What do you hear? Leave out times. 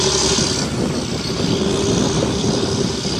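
Large John Deere tractor's six-cylinder diesel engine running under load while pulling a slurry tanker, with a steady high whine over the engine note.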